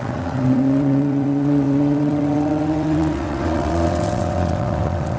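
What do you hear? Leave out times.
Caterham Seven race car engine at high revs under hard acceleration, heard from onboard the open cockpit. The pitch climbs steadily.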